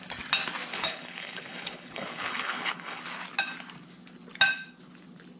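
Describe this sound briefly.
Cutlery clinking against dishes during a meal: scattered light clinks and taps.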